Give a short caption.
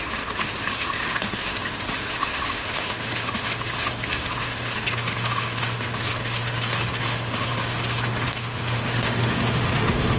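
Water trickling and splashing steadily from a small garden-pond fountain.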